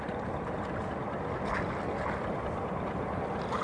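Steady noise of a small boat out on the lake, even and unbroken, with a few faint knocks.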